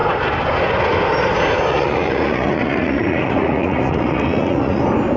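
Display jet aircraft flying over, a steady rushing engine noise that holds without a break.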